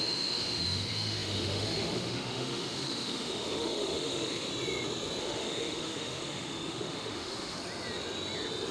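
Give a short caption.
Syma X5C toy quadcopter's four small brushed motors whining in flight. The whine is high and continuous, its pitch rising and dipping as the throttle changes.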